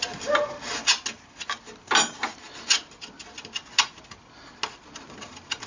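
Irregular light clicks and rubbing, about one click a second, the loudest about two seconds in.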